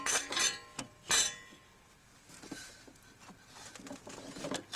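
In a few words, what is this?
hand tool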